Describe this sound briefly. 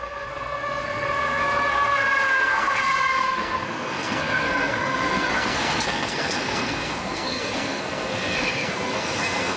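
Freight train passing.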